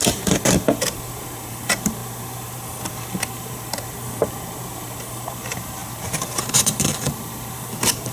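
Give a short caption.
Handling noise: scattered light ticks.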